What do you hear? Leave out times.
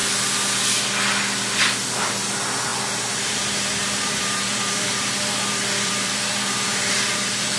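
Hurco VMX30Di CNC mill's direct-drive spindle running at about 12,000 rpm with a steady hum while an end mill cuts aluminium.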